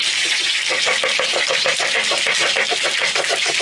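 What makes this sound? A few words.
knife chopping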